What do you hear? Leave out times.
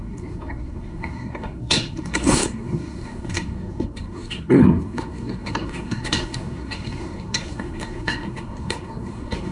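Chopsticks clicking against plates and bowls during a noodle meal, with a few loud slurps of noodles.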